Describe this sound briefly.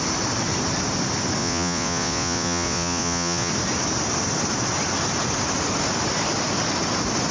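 Steady rush of a fast-flowing river swirling past a rocky bank, with a constant high-pitched insect chorus above it.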